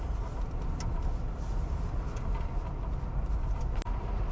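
Car driving, heard from inside the cabin: a steady low rumble of engine and road noise, with a couple of faint clicks.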